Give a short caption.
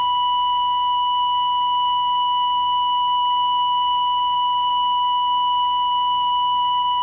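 Steady 1 kHz line-up test tone played with colour bars on a VHS tape, the reference tone for setting the playback volume.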